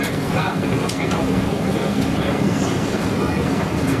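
Steady cabin noise inside a Boeing 777-300ER airliner on the ground: a constant low hum of the engines and air conditioning, with faint voices over it.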